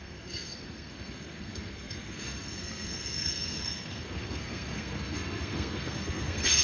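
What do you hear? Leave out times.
Freight train tank cars rolling past on a curve.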